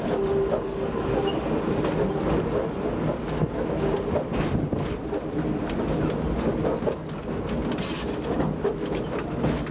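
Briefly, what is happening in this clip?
Wooden tramcar of the Sóller tramway running along its track, with a steady rumble and scattered clicks from the wheels on the rails.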